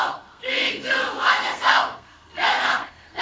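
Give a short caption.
A stand full of school pupils shouting a war cry in unison.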